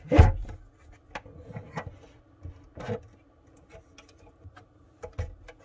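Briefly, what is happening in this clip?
Hard plastic parts of a Kebonnixs 12-egg incubator being handled and taken apart: irregular clicks, knocks and scraping as the clear dome lid and the egg-turning tray insert are moved and lifted out.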